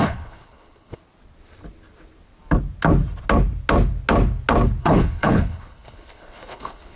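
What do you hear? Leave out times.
Hammer driving nails into wooden roof planks.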